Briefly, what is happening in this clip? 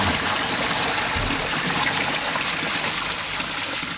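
Water gushing out of a stainless-steel cow footbath through its full-width pneumatic drain flap as the bath empties, a steady rushing pour.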